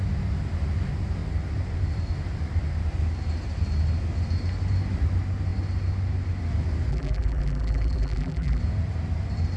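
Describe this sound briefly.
Volvo B8RLE bus's 7.7-litre six-cylinder diesel engine droning with road noise, heard from inside the passenger cabin while under way.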